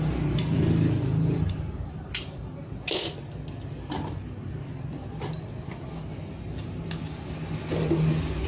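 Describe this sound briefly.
Scattered clicks and knocks of a screwdriver and an aluminium heatsink with its amplifier chip being handled on a workbench.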